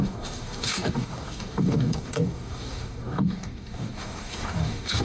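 Scattered light clicks and knocks of a shotgun being handled and loaded at a wooden shooting bench, some with a dull thud.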